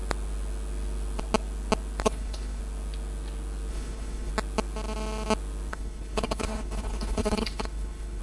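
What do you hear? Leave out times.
Steady low electrical hum, with a few faint clicks and brief faint tones scattered through it.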